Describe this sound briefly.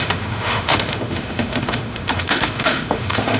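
Thin plastic laptop display bezel being pried up by fingers: irregular sharp plastic clicks and snaps as it is worked loose.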